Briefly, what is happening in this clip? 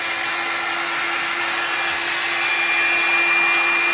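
Bed Head Blow Out Freak hot-air drying brush running on its low setting: a steady rush of blown air over a constant motor hum.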